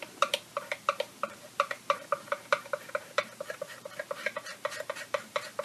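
Steel palette knife rubbed and pressed over a paper sticker to set it in cold wax medium on a collage board, giving a run of quick light clicks, about four or five a second.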